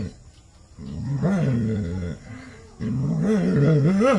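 Dog growling in wavering bursts that rise and fall in pitch: a short one about a second in and a longer one from about three seconds in.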